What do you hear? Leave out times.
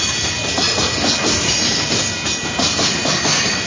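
Covered hopper cars of a Union Pacific grain train rolling past: a steady rumble and rattle of steel wheels on rail, with clickety-clack over the rail joints and high, wavering wheel squeal.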